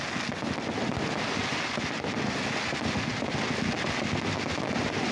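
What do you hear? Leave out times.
Fireworks display.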